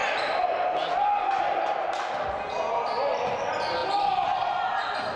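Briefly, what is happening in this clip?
Basketball game in a gymnasium: a ball dribbling on the hardwood floor, with players' shouting voices, all echoing in the large hall.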